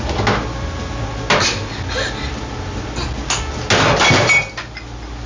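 Hand-held can opener being worked on a metal tin of luncheon meat: a few separate sharp metal clicks and clanks as the blade is levered into the lid, then a louder, longer clatter near the end.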